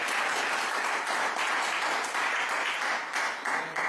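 An audience applauding, many hands clapping densely together. The applause stops near the end.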